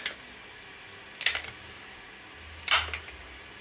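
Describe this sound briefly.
Popsicle-stick rubber-band pistol firing three rubber bands in turn.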